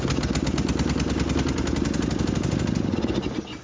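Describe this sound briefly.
Flat-twin engine of a 1957 Soviet sidecar motorcycle, a copy of a wartime BMW, running steadily with a rapid, even firing beat.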